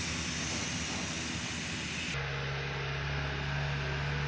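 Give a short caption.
Diesel light trucks passing close by through a bend, engines running with tyre and road noise.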